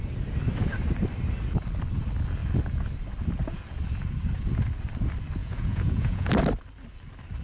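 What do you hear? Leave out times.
Mountain bike running over a dirt and gravel trail, heard from the rider's camera: a steady rumble of tyres, rattling bike and wind on the microphone.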